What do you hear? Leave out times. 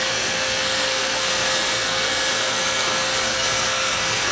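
2001 American Standard Allegiance 10 three-ton central air conditioner's outdoor unit starting up.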